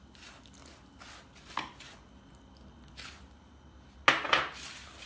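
A hand rubbing and squeezing ground biscuit crumbs with melted butter in a mixing bowl, a soft, irregular rustle of strokes. A sharper clatter about four seconds in.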